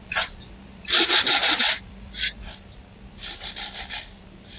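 Green Scotch-Brite abrasive pad rubbed back and forth in quick scratchy strokes. It starts with a fast run of about eight strokes, and later comes a softer run of about six.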